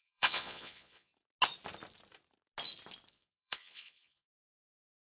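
Four sharp crashes of breaking glass, a little over a second apart, each fading away within a second.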